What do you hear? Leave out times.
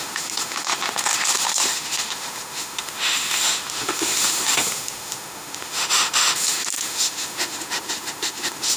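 A pen writing on lined notebook paper: a run of small scratching strokes.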